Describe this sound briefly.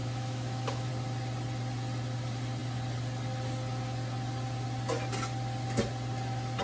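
Steady hum of a kitchen appliance's electric motor, holding one even pitch throughout.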